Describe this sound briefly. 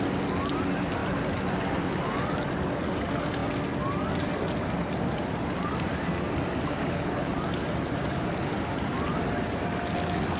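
Steady rush of wind and heavy rain on the microphone.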